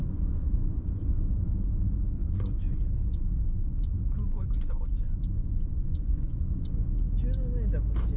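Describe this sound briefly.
Steady low road and engine rumble inside a compact car's cabin as it drives along.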